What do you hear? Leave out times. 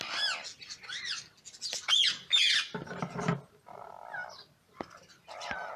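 Rose-ringed (ringneck) parakeets in a nest box giving a run of loud, harsh squawks in quick clusters.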